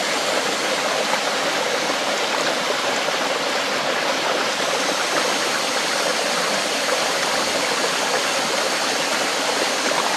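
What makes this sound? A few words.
stream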